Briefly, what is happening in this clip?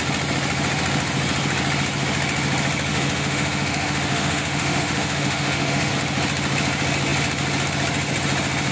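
Vertical band saw mill running steadily with a constant low hum, its blade sawing lengthwise through a log.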